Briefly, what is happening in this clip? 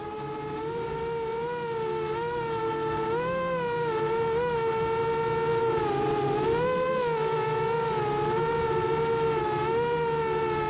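Motors and propellers of a 7-inch FPV quadcopter in flight.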